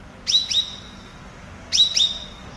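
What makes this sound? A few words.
songbird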